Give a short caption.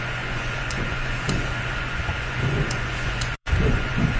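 Sparse, irregular clicks of a computer mouse and keyboard as text is selected and deleted, over a steady faint electrical hum.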